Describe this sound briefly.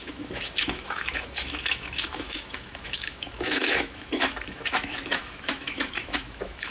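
Wet slurping of thin noodles from a bowl of chili-oil soup, with several loud slurps spread through and wet chewing and small mouth clicks between them.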